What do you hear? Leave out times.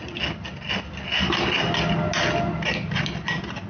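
A metal spoon scraping and pressing wet palm fruit pulp through a steel mesh strainer over a glass bowl, making soft scrapes and light clinks. It starts with a single click.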